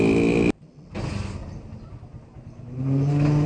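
Steady drone of traffic and motor with a high whine and wet-road hiss while riding on a rain-soaked street, cutting off abruptly under half a second in. A fainter low hum comes in about two and a half seconds in.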